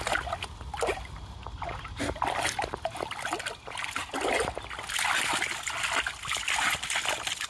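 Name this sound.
dog splashing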